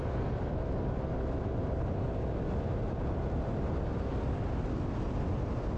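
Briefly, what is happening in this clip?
Motorcycle under way: a steady engine drone buried in heavy wind and road noise.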